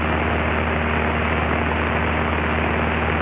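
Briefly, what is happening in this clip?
Cabin noise of a Cessna 152 in level cruise: the four-cylinder Lycoming engine and propeller give a steady, unchanging drone with a low hum under a wash of noise.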